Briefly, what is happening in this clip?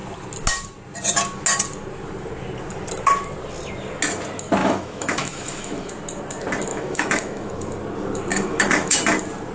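A metal spoon clinking and scraping against stainless steel dishes in scattered clicks, as cooked bitter gourd is served out and arranged.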